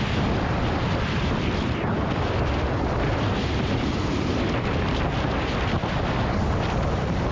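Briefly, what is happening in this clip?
Steady, loud wind rush buffeting the microphone of a motorcycle on the move, with the bike's running noise underneath.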